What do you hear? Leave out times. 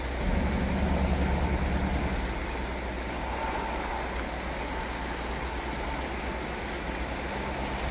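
Shallow, rocky river running in riffles, a steady rushing of water.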